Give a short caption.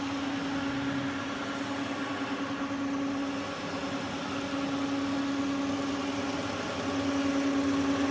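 Multi-head sleeping-bag quilting machine running, its row of sewing heads stitching through the wadding.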